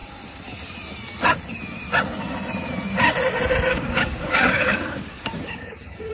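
Traxxas TRX-4 RC crawler's electric motor and gear drive whining in uneven spurts, pitch rising and falling with the throttle as it crawls over logs in snow, with a few sharp knocks and clicks from the chassis and tyres.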